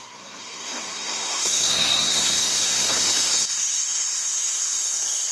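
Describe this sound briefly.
Homemade ethanol and gaseous-oxygen rocket engine firing: a sharp click.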